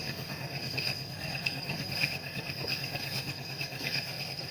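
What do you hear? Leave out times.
Freight train wagons running past close by, a loud, dense rail noise.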